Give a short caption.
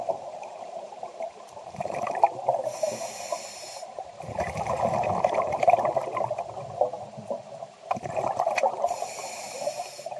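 Scuba regulator breathing underwater: a short hiss on each inhale and a long bubbling rush of exhaled air, about four breaths.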